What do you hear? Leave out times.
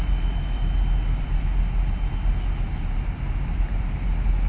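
Steady low rumble heard from aboard a small moving boat: its engine running, mixed with wind on the microphone and water noise.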